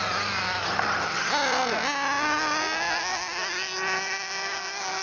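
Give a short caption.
Motor of a radio-controlled short course truck whining, its pitch rising and falling again and again as the throttle is worked.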